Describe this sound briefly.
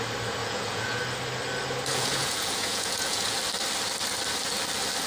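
Slices of radish cake sizzling and crackling as they pan-fry in oil.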